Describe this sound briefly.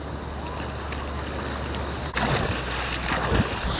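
Ocean water rushing and wind buffeting a helmet-mounted GoPro in the surf.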